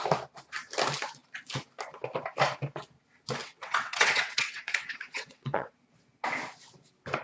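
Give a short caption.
Cardboard trading card box being opened and its foil packs handled and torn, giving irregular bursts of tearing, crinkling and rustling with small clicks.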